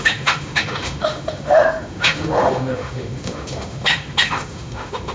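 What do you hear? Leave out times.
Standard poodle whining and yelping in short, repeated bursts, excited at a squirrel out of reach, with many sharp clicks in between.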